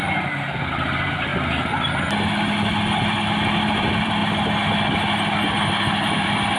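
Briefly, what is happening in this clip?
Caterpillar D6R bulldozer's diesel engine running steadily as the dozer pushes soil.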